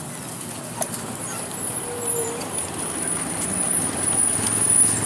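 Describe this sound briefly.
Road traffic going past at close range, motor vehicles and a motorcycle.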